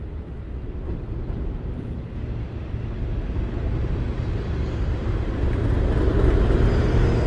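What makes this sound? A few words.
diesel locomotive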